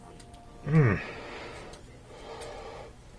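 Small scissors snipping the cotton wick tails on a rebuildable atomizer deck, making faint clicks and a sharper snip just before the end. The scissors are not cutting well. A man gives a short falling sigh about half a second in.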